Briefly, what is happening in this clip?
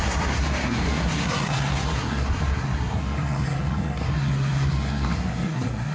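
Street traffic: a motor vehicle's engine running steadily close by.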